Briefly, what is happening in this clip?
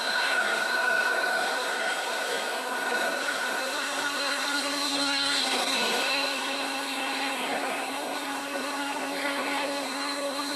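Align T-Rex 550 DFC electric radio-controlled helicopter in flight: a steady motor-and-rotor whine whose pitch bends up and down as it passes back and forth.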